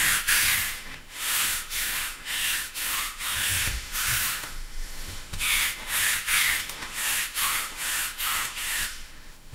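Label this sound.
lint roller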